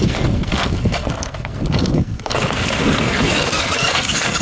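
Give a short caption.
Traxxas Slash 2WD RC truck's brushed electric motor whining, rising and falling with the throttle, over the crunch and rattle of the tyres and chassis on loose rock and gravel.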